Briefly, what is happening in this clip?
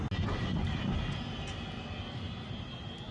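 Tram passing on street rails, its wheel and rail noise fading as it moves away.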